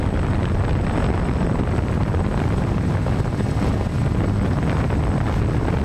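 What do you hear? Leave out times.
DJI Phantom quadcopter's four motors and propellers running steadily in flight, heard through the GoPro mounted on the drone itself, with a faint steady high whine and wind buffeting the microphone.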